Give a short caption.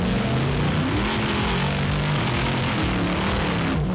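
Off-road race car engine revving hard, its pitch swinging up and down again and again over a loud rushing noise.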